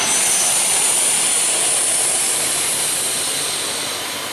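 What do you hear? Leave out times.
Hr1 'Ukko-Pekka' steam locomotive no. 1009 and its train of vintage carriages rolling slowly past as it arrives at a station, wheels clacking over rail joints.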